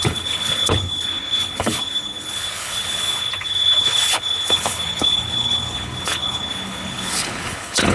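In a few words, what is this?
car door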